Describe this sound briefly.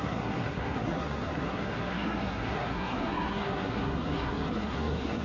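Busy road traffic: cars, buses, trucks and auto-rickshaws passing with engines running, and vehicle horns honking several times.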